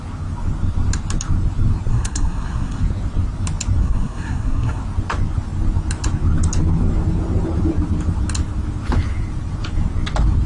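Scattered clicks of a computer keyboard and mouse, a dozen or so sharp keystrokes and clicks at irregular intervals over a low steady hum.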